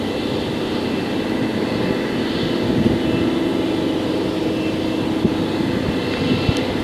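Steady distant engine drone holding a few even tones, with a few faint knocks.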